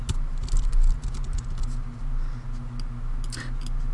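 Scattered keystrokes and clicks on a computer keyboard and mouse, a few irregular taps, over a faint steady low hum.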